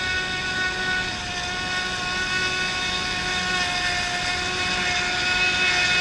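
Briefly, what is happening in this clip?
Radio-controlled model boat's motor whining at a steady high pitch, growing louder as the boat approaches.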